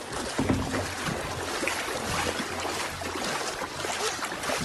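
Water splashing and lapping as a kayak paddle dips in and out beside the hull, with a sharp knock near the end.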